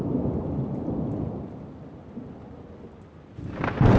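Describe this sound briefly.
Thunder rumbling over rain, slowly fading.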